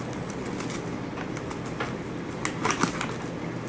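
Spoon scooping flaxseed: a few faint, scattered small clicks and light handling noise over quiet room tone, the clearest just before three seconds in.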